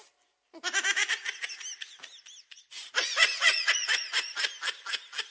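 High-pitched laughter in rapid 'ha-ha' pulses, several a second, starting about half a second in, breaking off briefly near the middle and then going on more strongly.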